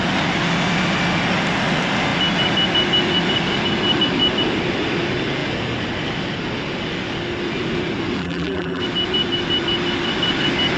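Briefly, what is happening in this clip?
LS MT573 tractor's diesel engine running.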